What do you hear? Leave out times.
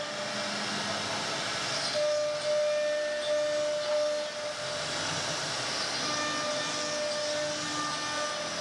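A 1325 CNC wood router's spindle cutting a pattern into a wooden board.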